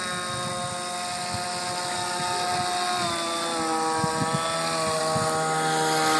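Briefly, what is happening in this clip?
Motor and propeller of a foam RC aircraft whining in flight.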